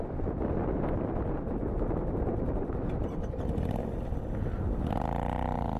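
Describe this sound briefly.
Motorcycle riding off and running along the road, its engine under heavy wind rush on the microphone.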